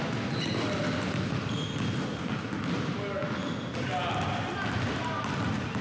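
Several basketballs being dribbled at once on a hardwood gym floor, the overlapping bounces ringing in the large hall, with brief high shoe squeaks among them.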